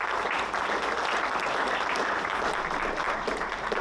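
Audience applauding: many hands clapping at once, steady, easing off slightly near the end.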